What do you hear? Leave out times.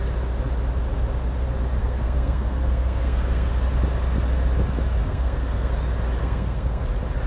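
A car driving along a road, heard from inside the cabin: a steady low rumble of engine and tyres.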